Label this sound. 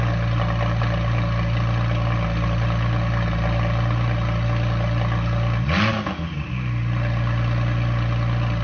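car engine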